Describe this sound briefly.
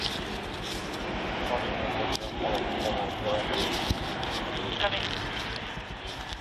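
Steady rustling and handling noise from clothing rubbing on a body-worn camera's microphone, under faint mumbling.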